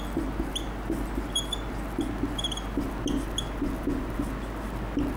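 Marker pen writing on a whiteboard: short high squeaks with light taps at each stroke, about two to three a second.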